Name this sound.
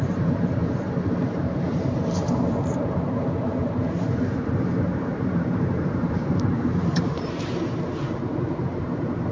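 car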